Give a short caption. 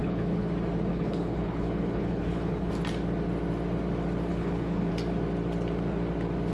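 A steady mechanical hum built of several steady low tones, with a few faint clicks scattered through it.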